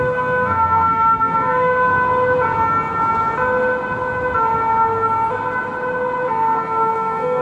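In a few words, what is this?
siren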